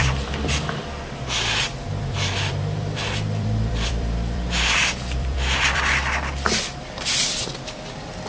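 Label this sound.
marker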